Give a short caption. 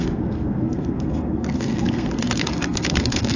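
Panini Prizm basketball cards being handled and slid against one another: irregular light swishes and clicks of card stock, coming in a few clusters.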